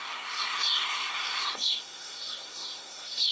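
A pull on a Mini Mya acrylic hookah: a steady bubbling hiss of air drawn through the water in the base, through a Nammor diffuser, lasting about two seconds before stopping. Birds chirp briefly several times in the background.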